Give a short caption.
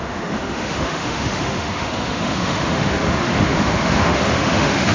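Ocean surf: small waves breaking and washing up a sandy beach.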